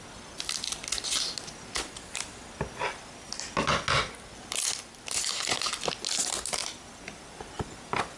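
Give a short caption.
Foil wrapper of a Pokémon card booster pack crinkling and tearing as it is handled and ripped open by hand, in irregular bursts.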